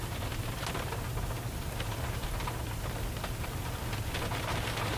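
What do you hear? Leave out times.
Light rain falling on a 2001 Pontiac Grand Prix, heard from inside the car: a steady patter with many scattered sharper drop impacts, over a steady low hum.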